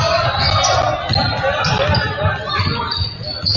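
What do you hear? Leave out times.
Basketball being dribbled on a hardwood gym floor, repeated thumps echoing in the hall, with sneakers squeaking and players and spectators calling out.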